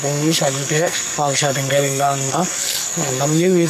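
A boy talking, with a steady high-pitched drone of insects behind his voice.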